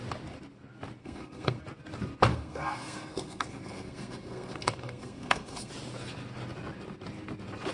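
Chevy Volt's plastic air intake assembly being worked loose by hand from its guide pins and rubber grommet: scattered clunks and clicks of hard plastic, with a low steady hum underneath.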